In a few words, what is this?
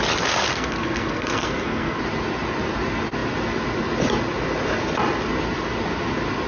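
plastic bag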